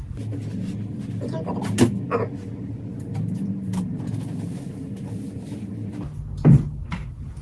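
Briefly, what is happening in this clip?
A large rigid foam insulation board being handled and turned around.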